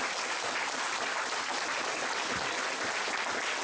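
Audience applauding steadily in a large hall: many people clapping at once.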